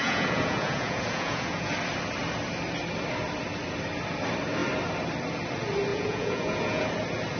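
Steady hiss and hum of factory machinery running, with a brief louder surge just at the start.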